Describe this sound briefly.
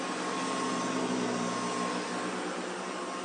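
Hoover Decade 80 upright vacuum cleaner running on carpet with a steady motor whine.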